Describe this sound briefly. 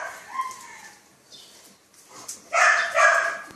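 Australian shepherd barking at close range.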